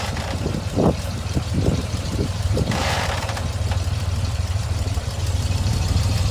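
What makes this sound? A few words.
truck engine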